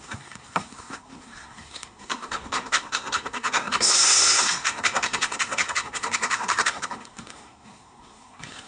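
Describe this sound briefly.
Scratch-off lottery ticket being scratched, its coating rasped away in quick repeated strokes. The scratching comes in spells.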